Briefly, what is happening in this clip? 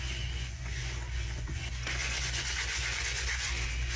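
Hands rubbing clarifying shampoo lather through wet hair: a fast, wet scrubbing hiss, coming in two bouts.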